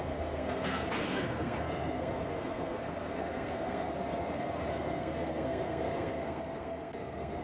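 Idling diesel locomotives: a steady engine hum with a steady whine, and a brief hiss about a second in.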